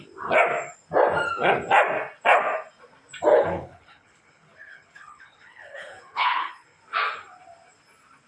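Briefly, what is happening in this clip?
Rottweiler puppy barking.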